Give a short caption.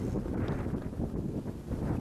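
Wind buffeting the microphone, an uneven low rumble that flutters throughout.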